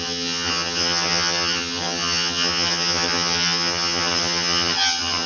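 Bus engine running at low speed, heard from inside the driver's cab, with a brief high chirp about four and a half seconds in.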